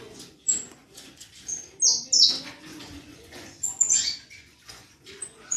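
Caged saffron finch (canário-da-terra) giving a handful of short, high chirps with quiet gaps between, the loudest a falling note about two seconds in.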